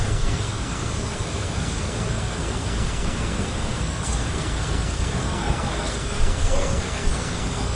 Cra., Medellín, Belén, Medellín, Antioquia, Colombia - inocencia fantasma
Este parque infantil se encuentra solo porque recién llovíó alrededor de las 5:45. DE allí se puede
deslumbrar la soledad que representa la ausencia de las inocentes almas de los niños jugando y
disfrutando de sus jóvenes vidas
4 September